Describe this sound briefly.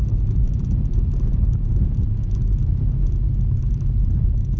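Steady low rumble of wind and road noise on a front-mounted GoPro riding a Honda ADV160 scooter, with the scooter's single-cylinder engine running underneath at an even pace.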